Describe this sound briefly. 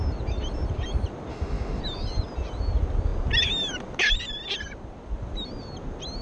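A flock of gulls calling: many short, high, arched calls that overlap.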